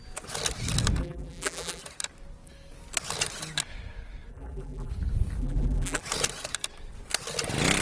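A gas ice auger's small engine being pull-started: several knocks and cranking attempts, then it catches near the end and its pitch rises as it revs up.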